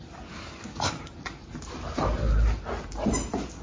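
Great Danes nosing through a wooden box of plush dog toys: scattered rustles and knocks, with a dull low thump a little over two seconds in.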